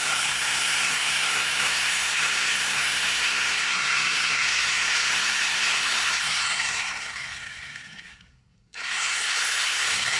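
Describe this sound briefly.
Modern M-2200L electric jigsaw sawing through a wooden plank, with a steady high motor whine.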